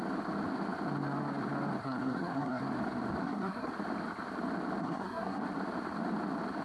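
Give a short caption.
Steady rushing noise of stream water, muffled.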